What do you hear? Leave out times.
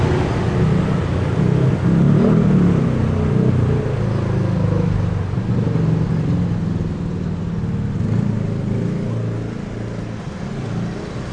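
Street traffic of cars and motorbikes running by close at hand.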